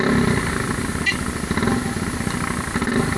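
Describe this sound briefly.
Trail motorcycle engine running steadily at low revs.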